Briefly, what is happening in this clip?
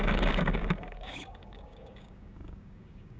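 Onboard microphone of an RC model Cessna.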